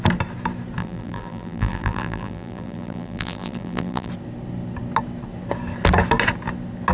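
Handling noise: scattered light clicks and taps, with a cluster of louder knocks about six seconds in, over a faint steady low hum.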